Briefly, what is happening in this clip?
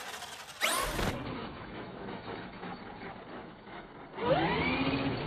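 Traxxas XRT RC monster truck's electric motor and drivetrain whining up in pitch under hard throttle as its sand paddle tires churn through sand.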